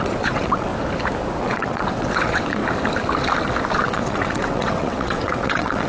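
A hooked planter rainbow trout flopping and thrashing in shallow water against the rocks, making irregular small splashes and sharp ticks that keep coming without letting up.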